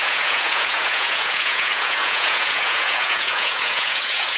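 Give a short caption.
Heavy thunderstorm rain pouring down, a steady dense hiss.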